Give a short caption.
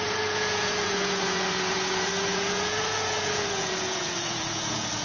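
Fiat 1100's 1100 cc four-stroke carbureted engine held at raised revs, its pitch slowly rising and falling, while water is fed down the carburettor barrel to steam carbon out of the combustion chambers.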